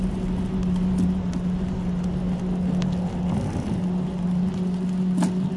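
A steady low hum over faint hiss, with a few faint ticks.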